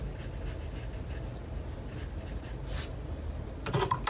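A watercolour brush is dipped and rinsed in a jar of water. It makes a quick run of sharp clicks and taps against the jar near the end, after faint brush strokes on paper.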